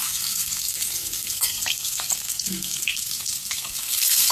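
Whole boiled eggs sizzling and crackling in hot oil in an iron wok, with a few light clicks; the sizzle grows louder near the end.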